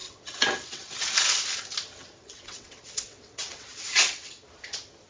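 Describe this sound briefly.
Kitchen utensils clinking and scraping against bowls and dishes on a countertop, in an irregular run of clatters with no steady rhythm.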